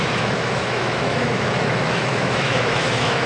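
Steady, even background din of a large, crowded indoor hall, with no distinct events standing out.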